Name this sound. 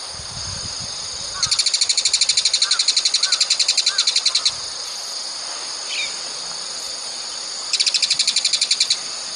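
shrike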